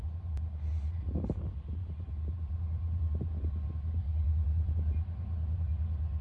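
Low, steady rumble of approaching Union Pacific diesel-electric freight locomotives, three units leading, growing gradually louder as they come closer.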